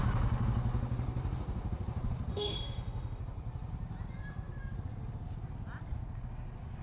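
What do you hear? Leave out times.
A motorcycle passing close by.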